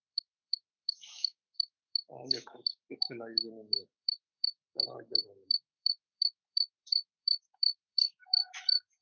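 A cricket chirping steadily, about three short high chirps a second.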